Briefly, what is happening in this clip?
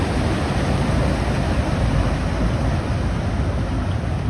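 Steady rushing of floodwater draining away through a freshly unclogged blockage, mixed with wind buffeting the microphone.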